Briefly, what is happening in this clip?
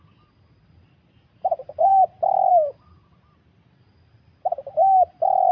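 Spotted dove (tekukur) cooing, used as a lure call for wild doves.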